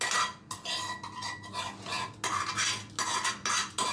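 A metal spoon scrapes thick cooked mango pulp out of a nonstick pan and stirs it through a steel mesh strainer. It makes quick, repeated scraping strokes, about two or three a second.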